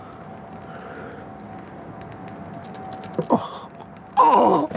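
A man grunting and groaning with effort while straining through pull-ups on a bar: a short strained grunt about three and a half seconds in, then a loud, longer groan falling in pitch near the end.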